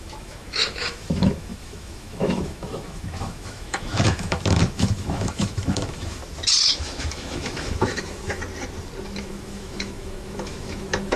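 Metal tools being handled at a guitar workbench: scattered light clicks, knocks and rubbing as a brass fret-press caul and a screw clamp are positioned over the fretboard for pressing in new frets, with one short, loud scrape about six and a half seconds in.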